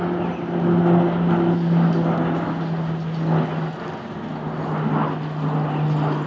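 Two Embraer EMB 314 Super Tucano single-engine turboprops flying over in formation: a steady propeller drone that drops in pitch about four seconds in.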